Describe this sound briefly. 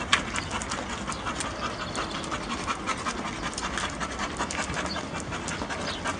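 Pit bull panting steadily with its mouth open, in quick short breaths.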